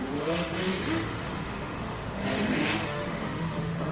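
Motorcycle engines revving in the street, their pitch rising and falling.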